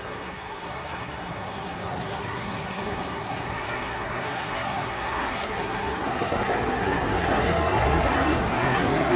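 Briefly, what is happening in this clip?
Boeing 737's CFM56 jet engines on final approach.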